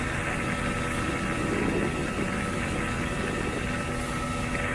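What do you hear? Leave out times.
Mercury outboard motor running steadily at speed, with a steady rush of water and wind.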